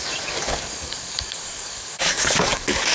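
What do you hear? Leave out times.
Cardboard box being handled and opened: a couple of faint clicks.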